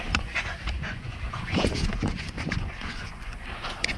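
A person panting hard while moving fast, over a steady rumble and short knocks from a handheld action camera in motion.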